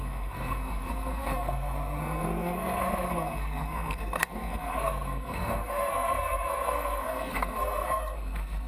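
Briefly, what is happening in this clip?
Open-cockpit race car's engine heard from the driver's seat while racing.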